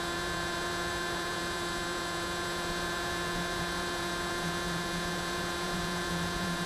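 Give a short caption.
Electric motor and pusher propeller of a Phantom FX61 flying wing, heard from the onboard camera in flight.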